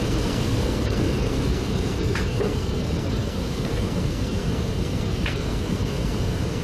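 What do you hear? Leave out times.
A rocky mountain stream rushing beneath a wooden footbridge.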